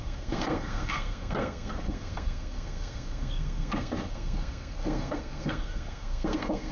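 Irregular metallic knocks and clunks, about seven in all, as the replacement A/C compressor is worked down into the engine bay and bumps against the surrounding parts. The loudest knocks come about a half and one and a half seconds in.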